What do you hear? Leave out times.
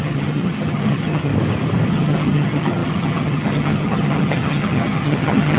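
Wheels of a Pakistan Railways passenger coach running at speed, heard from the coach itself.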